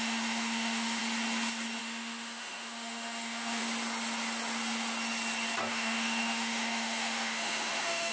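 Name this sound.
sander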